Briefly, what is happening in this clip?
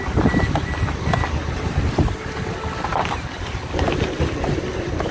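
Outdoor wind rumbling on the microphone.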